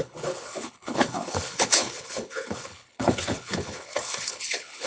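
Cardboard shipping box being cut open and its flaps pulled back: short, irregular scraping and rustling of cardboard and packing tape.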